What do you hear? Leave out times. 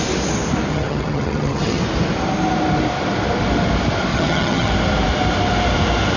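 Taoyuan Airport MRT train pulling into the station platform, its running noise slowly growing louder as it approaches, with faint steady motor tones.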